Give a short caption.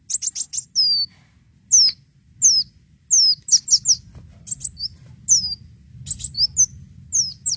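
Kolibri daun sunbird singing: quick runs of high, thin, down-slurred notes, two to six at a time, separated by short pauses.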